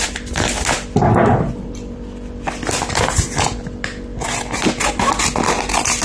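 Paper postal envelopes rustling and tapping as they are picked up and shuffled by hand, in short spells with a quieter pause of about a second near the middle.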